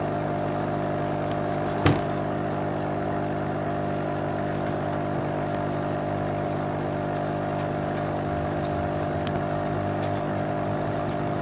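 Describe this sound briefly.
A steady mechanical hum of several held tones, with a few sharp knocks and light scratches as a kitten paws at a cardboard box and its foam packing.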